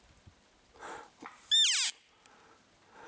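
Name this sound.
elk call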